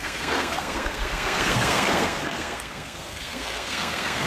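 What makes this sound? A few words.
sea waves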